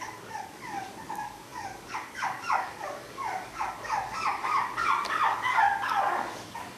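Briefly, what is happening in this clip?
Boston terrier puppy whimpering and yipping during play.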